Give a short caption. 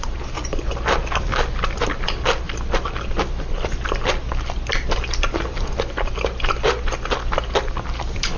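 Close-miked chewing of a big mouthful of spaghetti in tomato sauce.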